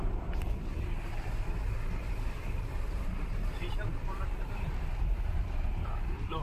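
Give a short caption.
Steady low engine and drivetrain rumble heard from inside the cab of an off-road 4x4 crawling over a rocky, stony riverbed track, with occasional knocks as the tyres go over stones.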